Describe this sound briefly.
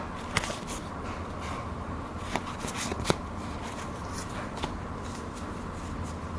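Pokémon card booster pack wrapper crinkling and tearing open.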